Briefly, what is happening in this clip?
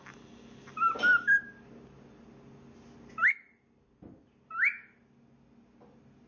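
Cockatiel whistling short runs of random notes that slide up and down in pitch, with a few sharp clicks in between.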